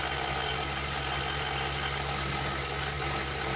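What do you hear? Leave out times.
Woodstar SD 16 scroll saw running steadily, its reciprocating blade cutting a wooden board, with a constant motor hum.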